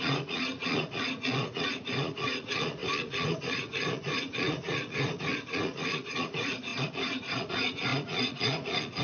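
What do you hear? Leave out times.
Whetstone on the guide rod of a clamped knife-sharpening system rubbing back and forth along a steel chef knife's edge in quick, even strokes.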